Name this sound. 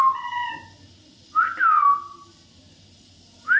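parrot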